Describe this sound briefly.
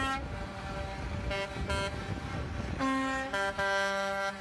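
Concrete mixer trucks sounding their air horns in repeated blasts of different lengths, several horns overlapping, over the low rumble of the trucks' diesel engines.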